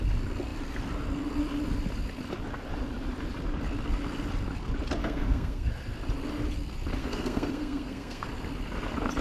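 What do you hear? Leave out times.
Yeti SB140 mountain bike riding a dirt trail: wind rushing over the action camera's microphone over a steady rumble of tyres on dirt, with short knocks and rattles from the bike over bumps.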